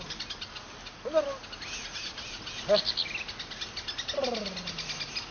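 Honey hunters calling to a honeyguide bird with short falling hoots, three times, the last one longer and drawn out. A fast, even chatter of high chirps runs underneath.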